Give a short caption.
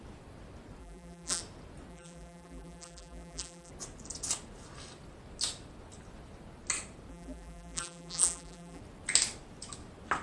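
Snow crab being eaten close to the microphone.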